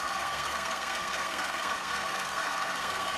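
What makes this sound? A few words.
metal lathe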